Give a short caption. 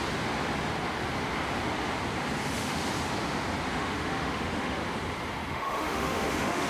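A Tokaido Shinkansen bullet train coming out of a tunnel and running through the station.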